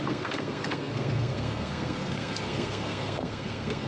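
Boat engine running steadily under wind and water noise, with a few faint clicks in the first second.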